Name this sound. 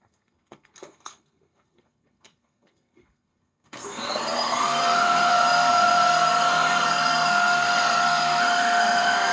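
vacuum cleaner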